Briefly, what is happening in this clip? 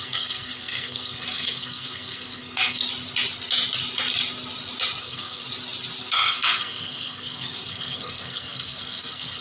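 Sliced onions sizzling in hot oil in a metal pot: a steady hiss broken by irregular crackles and pops.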